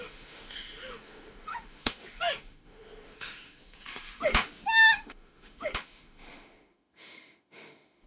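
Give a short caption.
Sounds of a violent assault.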